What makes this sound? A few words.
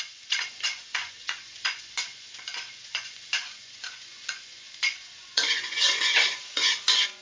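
stir-frying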